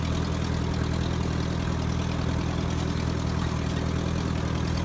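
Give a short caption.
Small farm tractor's engine running steadily as the tractor drives along, heard from on board: an even, low engine note that holds without change.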